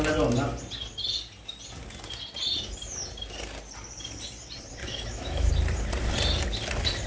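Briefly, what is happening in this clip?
Gouldian finches fluttering their wings as they flit about a wire cage, with short high chirps scattered throughout.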